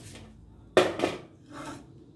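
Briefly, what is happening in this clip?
Large knife chopping shredded cabbage on a wooden chopping board.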